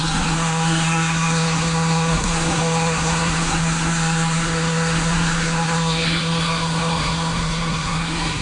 lippstadt, motorized hedge clipper
cutting of an hedge close to the river side in the early afternoon
soundmap nrw - social ambiences and topographic field recordings